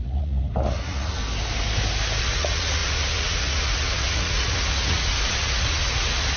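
Waterfall cascading down a rock face: a steady, even rush of falling water. For the first second a car's low rumble is heard, cutting off suddenly.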